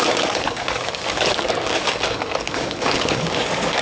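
Tissue packing paper rustling and crumpling as hands dig through a small cardboard shipping box: a dense, irregular crackle, loudest in the first second.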